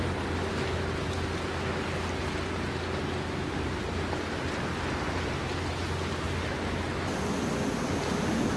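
Steady rushing noise of wind and sea at the shoreline, with a low steady hum underneath. It grows a little rougher in the last few seconds.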